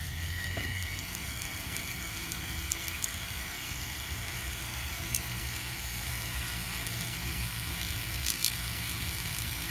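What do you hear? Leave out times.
Flex-shaft rotary tool spinning a pink silicone polishing wheel against sterling silver wire, grinding out tool marks: a steady hiss over a low hum, with scattered short ticks as the wheel catches the wire.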